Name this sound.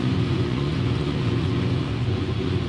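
race car engine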